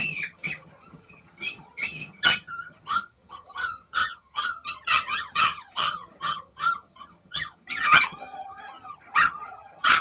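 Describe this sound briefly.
A group of puppies yapping and whining together: short high-pitched yaps come thick and fast and overlap.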